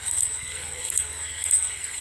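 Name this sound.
clicks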